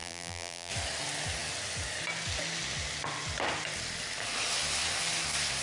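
Marinated chicken pieces sizzling in oil in a very hot pan as they sear, a steady frying hiss that grows a little louder in the second half. A few sharp clicks come between about two and four seconds in.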